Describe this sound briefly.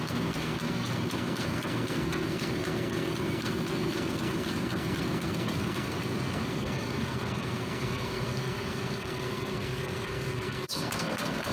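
1943 Arter A3-16 rotary surface grinder running under power, belt and gear-box driven, with a steady hum and a fast regular ticking.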